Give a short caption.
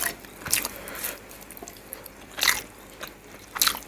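Close-miked chewing of handfuls of rice and fish curry.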